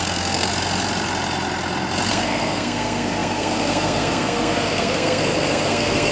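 Sonalika tractor's diesel engine running steadily while hauling a trailer loaded with bricks; its low note changes about two seconds in.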